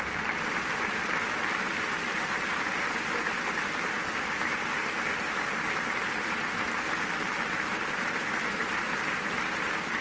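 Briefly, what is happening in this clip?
Large congregation applauding steadily, a long unbroken ovation.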